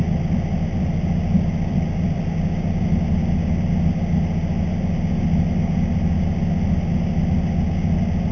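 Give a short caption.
Mazda Miata four-cylinder engine running on a MegaSquirt plug-and-play ECU, idling steadily.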